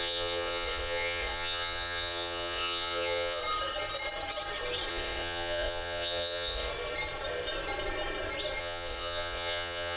Dawn at Évoramonte hill, Alentejo, goats, dogs and birds make up the soundscape. Recorded with a stereo matched pair of primo 172 capsules into a SD mixpre6.